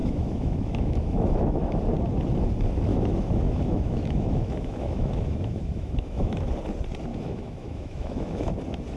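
Dog sled moving over snow: a steady rushing noise of the runners on the snow and wind buffeting the microphone, easing a little near the end, with faint small clicks and rattles.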